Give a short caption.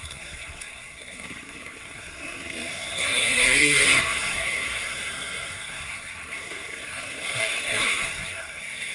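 Kawasaki KDX200 two-stroke single-cylinder trail bike engine revving up and dropping back over and over as the throttle is worked on a rocky trail.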